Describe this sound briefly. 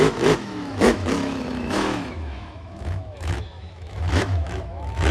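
Monster truck engine revving hard, its pitch rising and falling.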